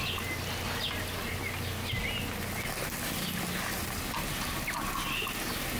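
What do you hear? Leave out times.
Outdoor garden ambience: scattered short bird chirps over a low steady hum and faint hiss.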